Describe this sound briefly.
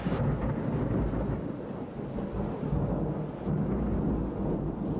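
Rain falling steadily.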